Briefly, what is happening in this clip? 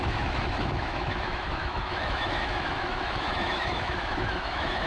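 RC model side-by-side driving over grass, heard from a camera riding on it: a loud, steady, noisy rumble of the drivetrain and the chassis shaking over the ground.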